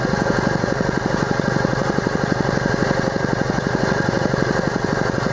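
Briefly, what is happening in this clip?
1970s-era belt-driven two-stage air compressor running steadily, its pump beating with a fast, even pulse. It is near the top of its pressure range, shortly before it cuts off.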